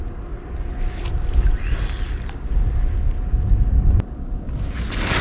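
Strong wind buffeting the microphone, a low gusting rumble that grows near the end, with a single sharp click a little past three and a half seconds in.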